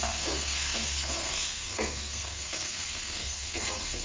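A spatula stirring and scraping chicken, egg and vegetables around a non-stick kadai in quick short strokes while the food sizzles, with one sharper click against the pan about two seconds in.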